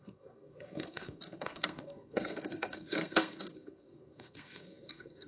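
Small plastic toy garbage cans being handled and knocked together: a run of quick clicks and rattles, busiest in the middle, with one sharp knock a little after halfway.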